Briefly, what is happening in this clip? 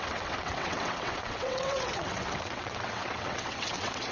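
Steady rain falling, an even hiss throughout, with a few brief knocks.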